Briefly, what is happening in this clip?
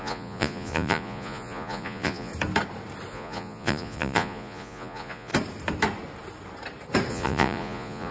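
Aluminium foil container forming line running.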